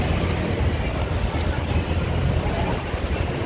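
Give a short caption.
Low, uneven rumble of outdoor traffic noise.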